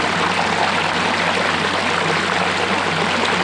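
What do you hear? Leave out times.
A small stream cascade splashing steadily as it spills over rocks, a continuous even rush of water.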